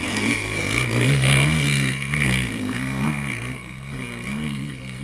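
Enduro dirt bike engine revving hard as it climbs a steep dirt slope, its pitch rising and falling with the throttle and loudest about one and a half seconds in. The sound cuts off abruptly near the end.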